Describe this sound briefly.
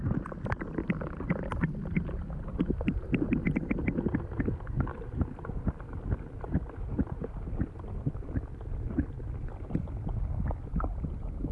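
Muffled underwater sound of lake water heard through a submerged camera: a steady low rumble of water against the housing.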